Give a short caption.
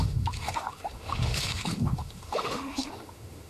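Shallow seawater splashing, trickling and dripping as a hand works in it and lifts a catch out, in a few irregular splashes.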